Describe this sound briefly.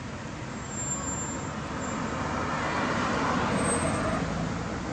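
A car driving past on the road.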